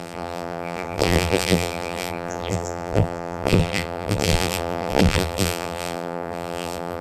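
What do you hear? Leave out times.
Hatchet chopping and splitting a short log set on a wooden chopping block.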